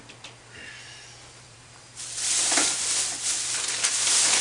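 A steady hiss starts about two seconds in and continues, over a constant low electrical hum.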